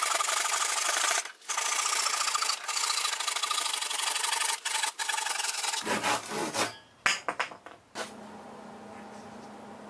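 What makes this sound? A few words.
hand saw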